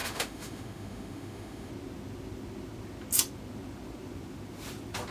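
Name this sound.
handling noise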